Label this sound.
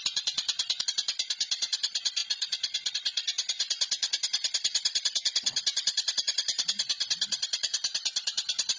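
dollarbird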